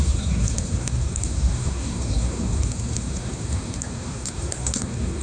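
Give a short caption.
Bonfire of wooden planks burning.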